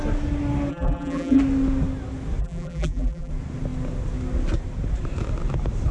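Racing kart engine running at a steady pitch, then cutting out about four and a half seconds in, over low wind rumble on the microphone. A sharp click about three seconds in.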